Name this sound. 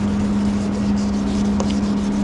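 motor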